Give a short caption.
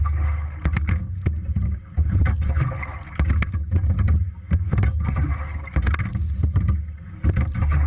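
Water and air rushing past a rigger-mounted camera on a single scull being rowed.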